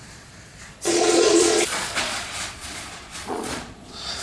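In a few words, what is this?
toilet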